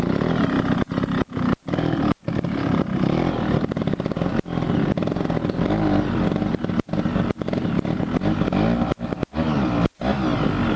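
Trials motorcycle engine revving up and down in short bursts of throttle as the bike climbs slowly over rough ground, the pitch rising and falling throughout, with several brief drops in the sound.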